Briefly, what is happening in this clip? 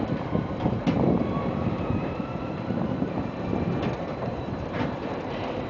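Rattling and clacking of the open seat cars of an inclined-track ride running up their rails, with a few sharper clicks at uneven intervals.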